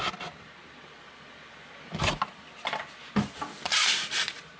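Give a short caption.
Plastic shrink-wrap on a trading card box crinkling and tearing as it is cut and pulled off.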